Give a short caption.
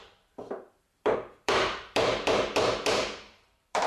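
A glued wooden panel being knocked down onto its wooden dowels to seat the joint: about ten sharp knocks, spaced unevenly.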